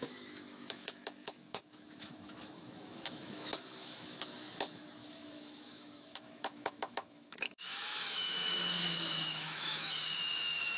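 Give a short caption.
Hammer taps on a chisel carving a wooden knife handle.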